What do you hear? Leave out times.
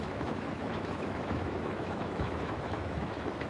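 Steady heavy rain: a dense, even hiss with scattered small drop ticks.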